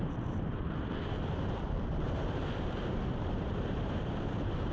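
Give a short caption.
Loud, steady rush of airflow buffeting the microphone of a camera mounted on a radio-controlled glider in flight.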